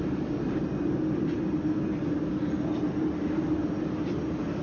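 Mold-repair laser welding machine running after power-on: a steady, loud machine hum from its cooling fans, with a low drone that does not change.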